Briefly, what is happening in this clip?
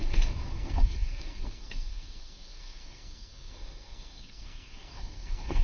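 Mountain bike riding over a dirt singletrack: a low rumble of tyres and bumps with scattered clicks and rattles from the bike.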